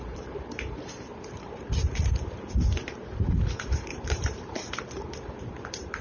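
Clear plastic wrapping crinkling and crackling in quick, irregular bursts as it is pulled and peeled off a fish-food pack by hand, with a few dull handling bumps between about one and a half and three and a half seconds in.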